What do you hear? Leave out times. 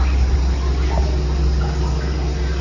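Hot-spring water running steadily from a spout into an indoor bath, a continuous splashing with a low hum underneath.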